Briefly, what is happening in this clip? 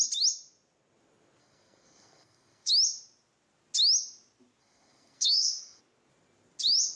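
Male sunbird singing.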